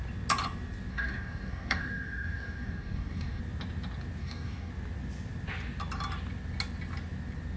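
An Allen wrench clinking against a metal pump bracket as its bolts are tightened: a few sharp metallic clicks, the loudest about half a second in, and the second leaves a ringing tone. Fainter ticks and a short scrape follow near the end, over a steady low hum.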